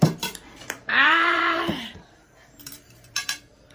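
Metal chopsticks clicking against plates, then a loud, drawn-out wordless cry about a second long from a woman reacting to the chili heat of the noodles. A few more chopstick clicks follow.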